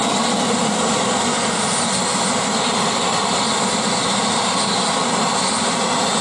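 Steady hissing roar of a lump of sodium burning in air on the surface of lake water.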